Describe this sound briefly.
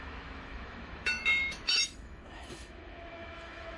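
Tire lever and screwdriver clicking and scraping against a small steel wheel rim as a knobby tire's bead is pried off.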